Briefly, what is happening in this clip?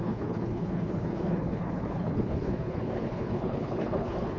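News helicopter flying overhead.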